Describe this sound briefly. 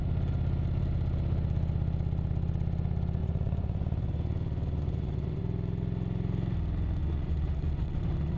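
1998 Harley-Davidson Road Glide's V-twin engine running under way on a winding road, its pitch rising and falling several times as the rider comes on and off the throttle through the curves.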